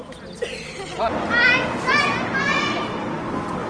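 High-pitched children's voices shouting and calling out over a background of crowd chatter, the shouts starting about a second in and loudest near the middle.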